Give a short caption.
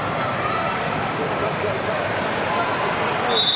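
Basketball game noise in a gym hall: a ball bouncing on the court amid players' and spectators' voices.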